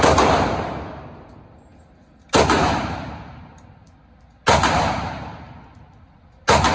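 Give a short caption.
Gunshots echoing in an indoor shooting range.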